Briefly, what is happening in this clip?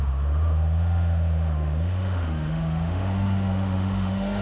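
Off-road vehicle engine working hard.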